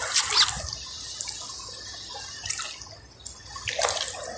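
Shallow seawater trickling and splashing among shoreline rocks, with louder crackly splashes about half a second in and again near the end.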